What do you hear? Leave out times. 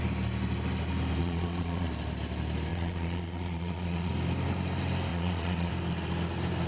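Sonalika DI 50 RX tractor's diesel engine running steadily under load as it works through a flooded, muddy paddy field.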